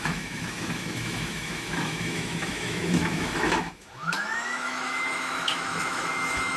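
Electric motor of a Fleischmann H0 model locomotive running on the track with a few clicks, cutting out about three and a half seconds in, then whining up in pitch as it starts again and settling into a steady hum.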